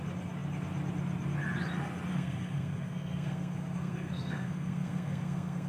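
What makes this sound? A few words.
hum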